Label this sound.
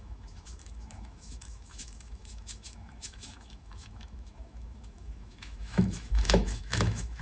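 seaweed sheet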